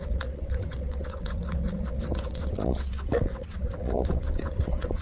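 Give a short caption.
Guinea pig chewing a kale leaf: a quick, soft run of crunching bites.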